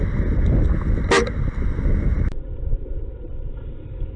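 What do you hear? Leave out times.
Steady low rumble of passing road traffic and wind on the microphone.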